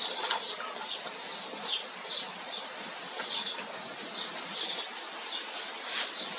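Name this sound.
bird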